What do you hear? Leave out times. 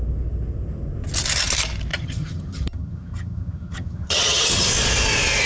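Workshop tool sounds: scattered knocks and handling.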